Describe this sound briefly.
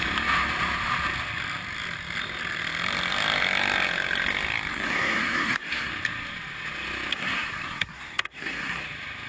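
Enduro dirt bike engine running as it is ridden over a rough gravel track, swelling and easing with the throttle, under a steady rush of wind noise.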